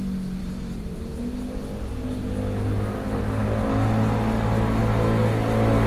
Yangmei City, Taoyuan County - Train traveling through
Train traveling through, Sony PCM D50 + Soundman OKM II